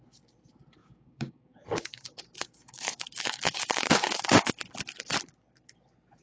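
A foil 2014-15 Donruss basketball card pack being torn open and crinkled by hand: a dense, crackling rustle from about two seconds in until about five and a half seconds, after a lone sharp click.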